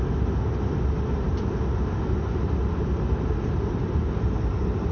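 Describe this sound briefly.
De Havilland Canada Dash 8-400's Pratt & Whitney Canada PW150A turboprop running at low power on the ground, its propeller turning slowly. Inside the cabin it is heard as a steady, deep drone.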